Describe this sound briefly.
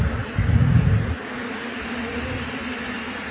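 Asian honey bees (Apis cerana) buzzing steadily at the entrance of a clay-pot hive, with a few short low thumps.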